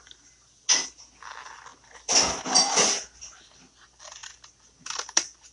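Scissors snipping through a plastic silkscreen transfer sheet, with the sheets rustling. A few separate crackly bursts, the longest near the middle.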